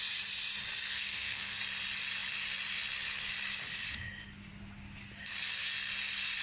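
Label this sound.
laser welder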